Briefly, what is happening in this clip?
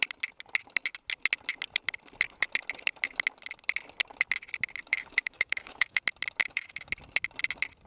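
Mountain bike rattling and clattering over a rough, rocky dirt trail.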